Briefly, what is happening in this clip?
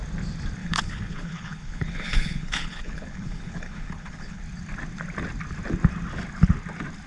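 Scattered knocks and taps from handling a freshly caught bluegill aboard a jon boat, over a steady low rumble.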